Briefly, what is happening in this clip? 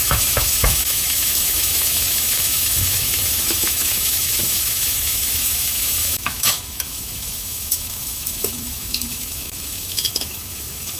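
Diced tomatoes and peppers sizzling in a ceramic frying pan on an electric hot plate, with a wooden spatula stirring and clicking against the pan.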